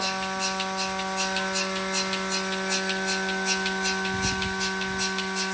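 Mini milking machine running during milking: a steady electric hum with a rapid, regular ticking. A dull thump sounds once, a little past halfway.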